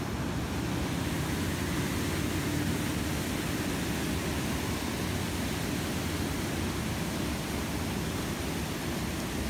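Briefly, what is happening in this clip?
Water pouring over a low dam spillway and rushing through the rapids below: a steady, deep rush with no breaks.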